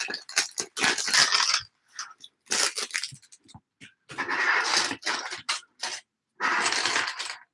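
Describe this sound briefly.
Plastic LEGO pieces and parts bags rustling and clicking as they are handled and sorted on a desk. The sound comes in crackly bursts with short pauses.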